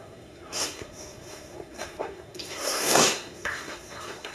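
A person eating spicy cold chewy noodles (jjolmyeon) with chopsticks: a few short mouth and chopstick sounds, and one longer, louder slurp about two and a half seconds in.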